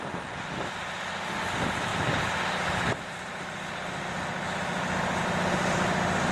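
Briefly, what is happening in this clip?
Steady engine noise.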